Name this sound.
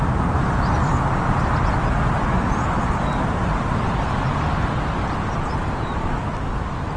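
ambience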